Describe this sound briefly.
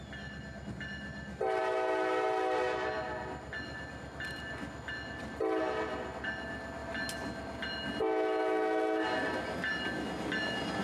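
A lone EMD GP40-3 locomotive running light sounds its air horn in the grade-crossing pattern: two long blasts, a short one, a long one and a last short one, with its diesel engine running beneath.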